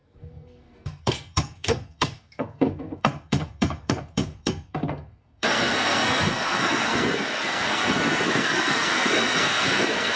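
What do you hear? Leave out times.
A wet/dry shop vacuum running steadily.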